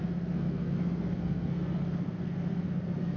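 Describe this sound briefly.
De Havilland Beaver floatplane's engine and propeller droning steadily in flight, heard from inside the cabin.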